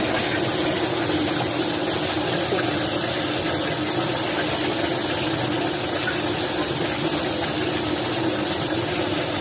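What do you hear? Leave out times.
Steady hiss of a kadhai of oil and masala cooking over a wood fire on a clay chulha, with a few small clicks of fish being handled in a steel plate.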